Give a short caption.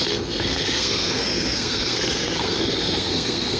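Dryer vent cleaning equipment running steadily: a motor's rumble with air rushing through, the hiss shifting up and down in pitch.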